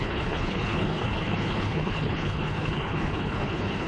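Ford Mustang GT's V8 pulling steadily under hard acceleration at over 100 mph, a loud, steady, low drone heard from inside the cabin.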